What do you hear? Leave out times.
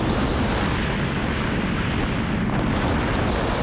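Cruiser motorcycle engine running at road speed, with wind noise buffeting the microphone.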